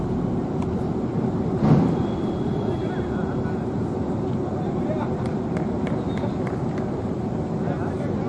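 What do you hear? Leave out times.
Open-air cricket ground ambience: voices of players and spectators in the distance over a steady low hum.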